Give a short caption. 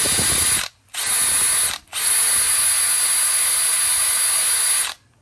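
Makita XFD13 18V brushless cordless drill-driver running free in its high-speed range (up to 1,900 rpm) with a high whine. It runs in three trigger bursts, each stopping abruptly.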